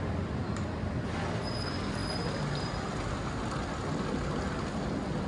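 Steady rushing background noise, even throughout, with no clear separate events.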